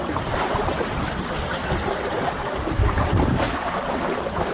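Wind rumbling on the microphone over the wash of harbour water, with a few faint ticks.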